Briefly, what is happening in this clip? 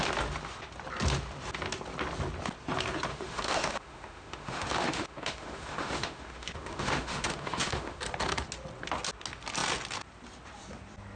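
Crinkling and rustling of packaging being handled, in irregular bursts with scattered clicks and knocks.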